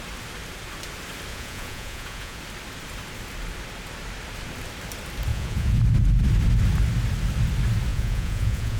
a tunderstorm was expected, but didn't arrive, just a bit of wind, and a few drops.
(Sony PCM D50, Primo EM172)
Berlin, Germany, 30 May